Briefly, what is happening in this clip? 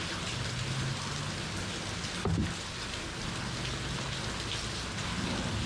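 Torrential rain falling steadily.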